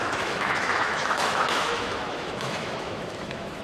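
Crowd noise in a sports hall, with scattered clapping, dying down after a point. A few sharp knocks stand out, one at about a second and a half and another near the middle.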